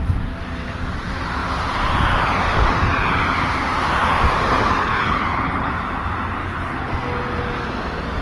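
Road traffic noise: a steady low rumble, with a vehicle passing that swells over a few seconds and then fades, its pitch falling as it goes.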